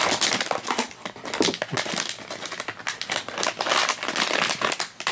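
Thin plastic bag around a blind-box figure crinkling and rustling in irregular bursts as hands work it open.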